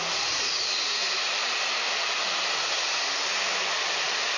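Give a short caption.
Steady, loud hiss of escaping steam from Peppercorn A1 Pacific steam locomotive 60163 Tornado.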